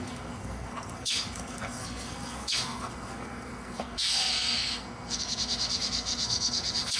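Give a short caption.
Northern mockingbird scolding a stalking cat.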